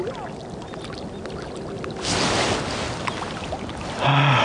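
Light water splashing and small clicks, with a brief rushing swish about two seconds in. Near the end comes a short, loud vocal groan from a man.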